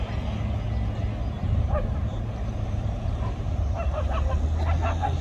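Steady low outdoor rumble with brief snatches of people's voices about one and a half seconds in and again near the end.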